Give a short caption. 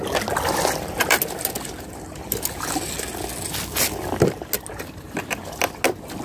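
A few sharp clicks and knocks from handling a plastic box and fishing tackle.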